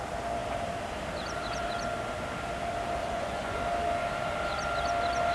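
Distant horn of an approaching WAP-7 electric locomotive, held as one long, steady, siren-like note. A few short, high chirps come twice, about one and a half and four and a half seconds in.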